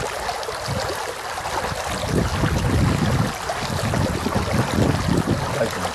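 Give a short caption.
A small river running: a steady rush of water, with wind gusting on the microphone off and on as low rumbles.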